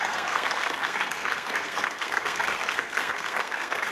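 A small crowd applauding: steady clapping from many hands.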